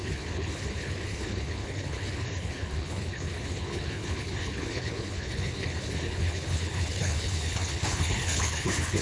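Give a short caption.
Train cars rolling past on the rails: a loud, steady low rumble with dense wheel clicks throughout.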